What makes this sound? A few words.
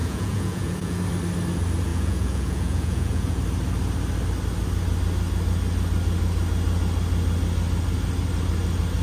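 truck engine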